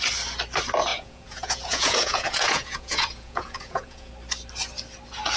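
Paper and small items being handled: several short, rough rustling and scraping bursts, the loudest a little before the middle.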